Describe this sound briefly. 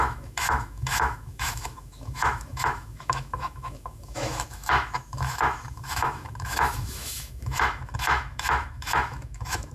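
Kitchen knife slicing garlic cloves on a cutting board.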